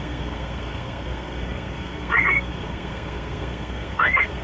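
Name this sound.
barn owl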